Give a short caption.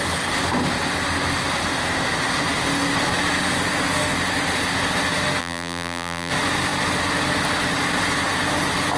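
Large Hitachi hydraulic excavator's diesel engine running steadily as it digs and swings.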